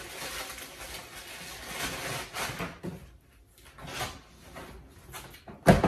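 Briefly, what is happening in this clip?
Cardboard shoe boxes and their paper packing being handled: rustling and scraping with short pauses.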